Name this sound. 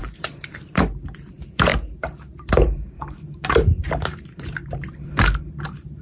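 slime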